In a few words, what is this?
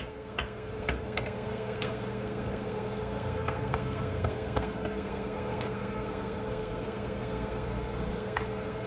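induction cooktop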